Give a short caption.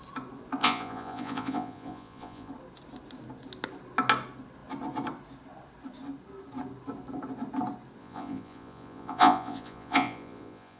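Metal drill parts clinking and knocking as a steel gear and its shaft are fitted into the cast-iron frame of a breast drill.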